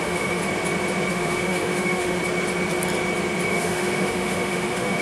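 Steady mechanical hum of a running appliance, with a thin constant high whine and faint, even high ticking about four times a second.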